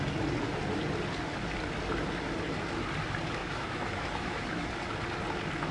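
Steady rush of water gushing from a pipe and splashing into a concrete tank.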